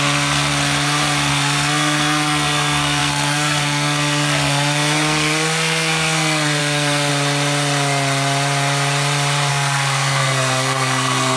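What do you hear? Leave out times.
Two Stihl 088 two-stroke chainsaw powerheads running at full throttle on an 87-inch bar in a double-ended Alaskan chainsaw mill, ripping through a large redwood log.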